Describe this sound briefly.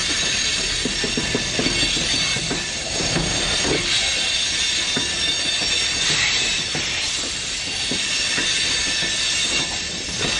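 Freight train of covered hopper cars rolling past close by, its wheels squealing steadily against the rails on the curve, with wheel clatter over the track underneath.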